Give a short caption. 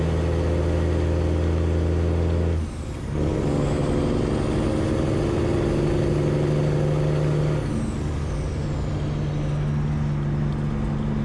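Freightliner Classic XL semi truck's straight-piped diesel engine running steadily under way.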